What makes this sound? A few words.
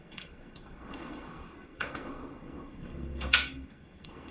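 paper rustling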